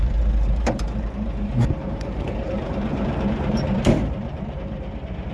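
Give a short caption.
Kato truck crane's diesel engine running with a steady low rumble, heard from the cab.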